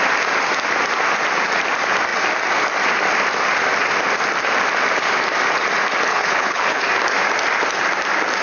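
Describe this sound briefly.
A large church congregation applauding: dense, steady clapping that keeps going without a break.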